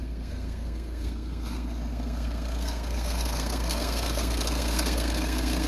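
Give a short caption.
VW Tiguan's 2.0 TDI CFFB common-rail diesel idling steadily at about 1000 rpm.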